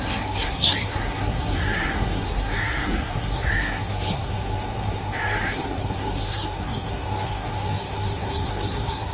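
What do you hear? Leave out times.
Birds calling.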